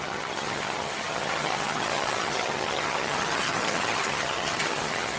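Strong river current rushing and churning through an open sluice gate: a steady rush of water.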